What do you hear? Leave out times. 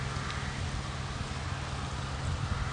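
Diesel tractor engines working steadily under ploughing load, a low even drone.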